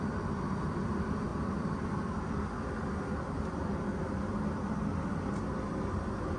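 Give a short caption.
Steady in-flight noise inside an Airbus A320 at cruise: a constant rush of airflow and engine drone.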